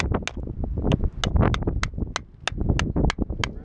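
Hammer blows on a steel chisel driven into beach rock, a steady run of sharp metallic strikes about three a second, chipping the rock away to dig out a fossil.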